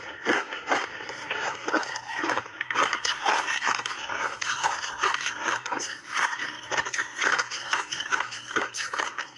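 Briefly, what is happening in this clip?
Crunchy frozen ice bars being chewed close to a clip-on microphone.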